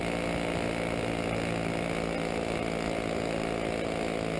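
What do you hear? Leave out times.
Racing champ kart's engine running flat out at a steady, nearly unchanging pitch, heard loud and close from on board the kart.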